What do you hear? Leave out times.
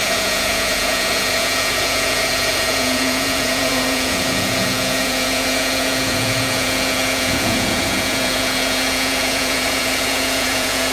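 CNC router spindle milling an aluminium plate: a loud, steady machine whine with a constant low hum and a continuous cutting noise, unchanging throughout.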